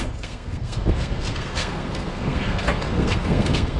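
RV exterior storage compartment door worked by its chrome paddle latch: one sharp clack right at the start, then lighter clicks and rattles as the door is swung open. A low wind rumble on the microphone runs underneath.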